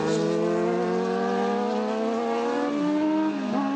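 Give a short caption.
Several racing sport motorcycles running hard around the track at once, their engines revving up and down through the gears. The pitch rises and falls as the bikes approach and pass.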